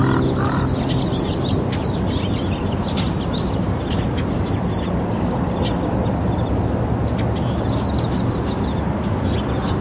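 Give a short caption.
Birds chirping and twittering over a steady background hiss, slowly fading out.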